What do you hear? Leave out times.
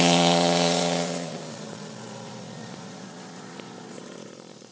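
Small off-road engine running loud and close.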